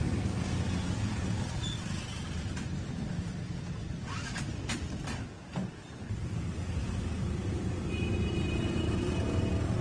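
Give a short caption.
Auto-rickshaw engine running under the passengers while it drives through traffic, heard from inside the open cabin.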